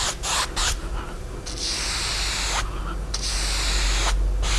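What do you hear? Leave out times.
A wide bristle brush swept lightly back and forth over wet oil paint on canvas.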